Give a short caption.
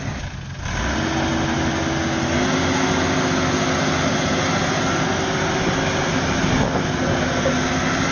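Combine harvester engines running steadily.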